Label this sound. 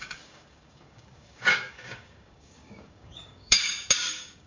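tyre lever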